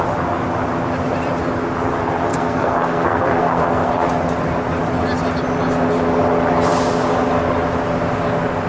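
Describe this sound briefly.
A steady, unchanging engine drone from running heavy machinery.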